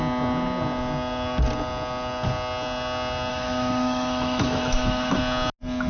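Small fishing boat's outboard motor running steadily at idle, a constant even hum, with a few sharp knocks about one and a half and four and a half seconds in.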